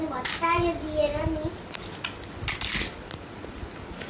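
A small child's wordless vocalizing, rising and falling in pitch, for the first second and a half, then several sharp plastic clicks as a toy car and its loose panels are handled.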